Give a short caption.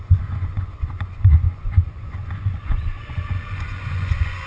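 Motocross bike engine running under throttle, heard muffled through a helmet camera's case.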